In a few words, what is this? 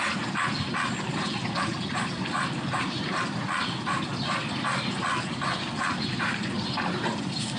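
dog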